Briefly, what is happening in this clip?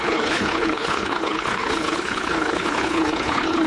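Yanmar 6LY2A-STP six-cylinder turbo diesel marine engine running steadily.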